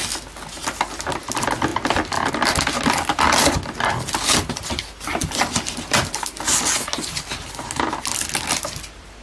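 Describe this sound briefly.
Paper crinkling and tearing by hand in irregular bursts as a small wrapped gift is unwrapped.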